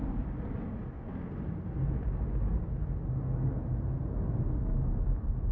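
Deep, steady low rumbling drone of a film soundtrack, its higher tones slowly fading away.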